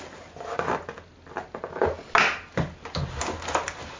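Cardboard packaging of a computer speaker set being handled as the box is opened and its contents lifted out: rustling, scraping and light knocks, with one loud, sharp scrape about two seconds in.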